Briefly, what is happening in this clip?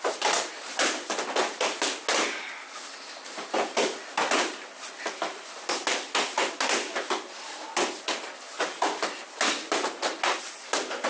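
Punches and kicks landing on hand-held padded strike shields: many sharp slaps in quick, irregular clusters, several pairs striking at once.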